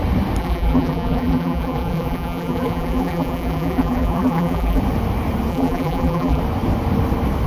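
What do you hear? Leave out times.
Interior running noise of an E231 series 800 subseries electric commuter train in mid-run: a steady low rumble with faint humming tones that fade in and out.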